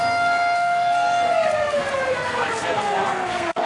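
Ice rink's electric end-of-period horn sounding one steady tone, then winding down in pitch for a little over two seconds, over crowd chatter.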